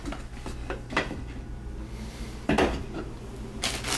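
Light clicks of Go stones and their wooden box being handled, with one sharp, louder click about two-thirds of the way in; a rustling starts near the end.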